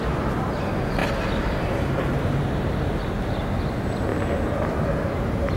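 Steady ambient background noise with a few faint, scattered taps.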